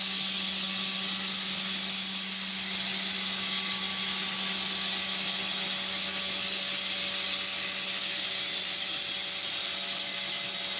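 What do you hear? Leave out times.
Mazak VARIAXIS j-600/5X AM five-axis machining centre milling an aluminium alloy part: a steady spindle whine of several tones over the hiss of coolant spray.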